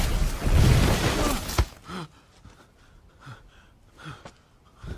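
Loud crash and rush of debris from a film collision as Iron Man tackles Thor into the forest, ending about two seconds in with a sharp crack. A few short breaths and grunts from a man follow.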